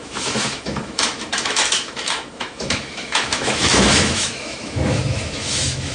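Handling noises: scattered light clicks and rustling, with one louder thump about four seconds in, as a plastic graded-coin slab is fetched and handled.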